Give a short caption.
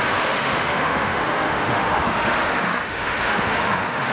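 City road traffic: a steady wash of cars, vans and minibuses passing, with a low engine hum from heavier vehicles at times.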